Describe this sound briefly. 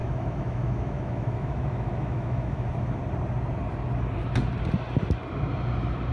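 Steady low rumble of distant city traffic and trains heard from high above the street.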